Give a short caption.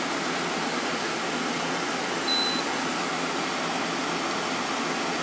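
GE 8100 BTU window air conditioner running on cool with the fan on low and the compressor on: a steady rush of air over a low hum.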